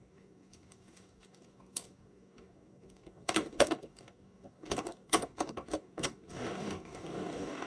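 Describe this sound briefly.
Irregular clicks, taps and knocks of handling close to the microphone.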